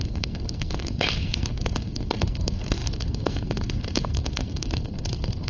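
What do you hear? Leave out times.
Small wood fire crackling in a miniature wood stove: irregular sharp pops and snaps over a steady hiss.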